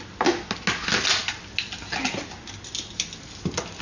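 Metal kitchen tongs clicking and knocking against a plastic container as marinated lamb chops are lifted out, a string of irregular sharp clicks and clatters, the loudest about a second in.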